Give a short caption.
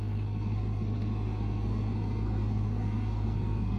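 Diesel engines of a JCB backhoe loader and a Mahindra tractor running steadily while sand is loaded into the tractor's trolley.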